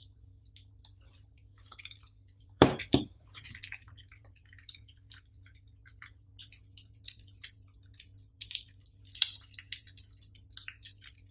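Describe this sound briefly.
Clear plastic packaging bags crinkling and rustling as small cable accessories are unwrapped by hand. A few sharper clicks and knocks come through.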